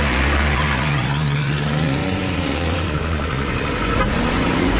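Off-road vehicle engines running in a convoy, the engine pitch rising and falling twice as vehicles move off and pass.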